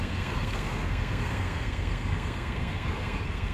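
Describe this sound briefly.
Grain hopper wagons of a freight train rolling past on the rails: a steady rumble of steel wheels on track.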